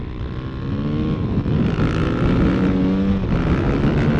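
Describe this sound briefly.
Dirt bike engine running under load.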